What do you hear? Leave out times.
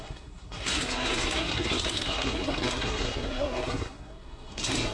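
Kona Mahuna hardtail mountain bike ridden fast down a dirt trail: tyres rolling on dirt, with the chain and frame rattling over bumps and a steady hum underneath. The noise drops out briefly several times.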